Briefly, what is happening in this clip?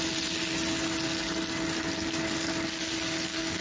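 Beef and bell-pepper kebabs sizzling steadily on a hot, oiled ridged grill plate, a continuous crackling fry. A steady low hum runs underneath.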